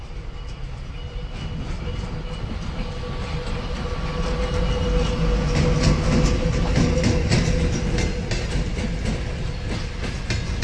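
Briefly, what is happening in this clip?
ChME3 shunting diesel locomotive approaching and passing.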